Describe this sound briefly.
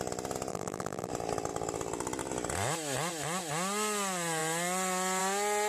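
Husqvarna 550 XP Mark II two-stroke chainsaw running at high revs, cutting firewood. Stretches of steady cutting noise alternate with three spells where the engine pitch swings quickly up and down.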